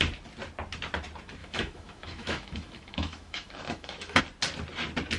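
A plastic storage container's lid being handled and pressed into place in a bed's storage box, with a run of irregular plastic clicks and knocks, the two loudest a little after four seconds in.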